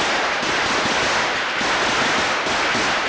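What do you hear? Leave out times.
Firecrackers going off on the ground in a dense, continuous crackle of rapid bangs.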